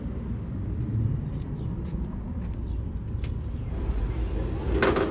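Steady low outdoor rumble with a few light clicks, then, near the end, a loud clatter and thudding as a glass entrance door is pulled open and walked through.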